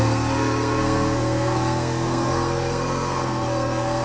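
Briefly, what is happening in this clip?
Cammed 370-cubic-inch LS V8 with long-tube headers and dual 3-inch exhaust, accelerating under light throttle and heard from inside the cab.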